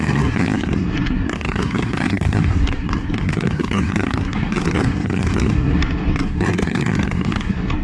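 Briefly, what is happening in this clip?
Aerial fireworks shells bursting.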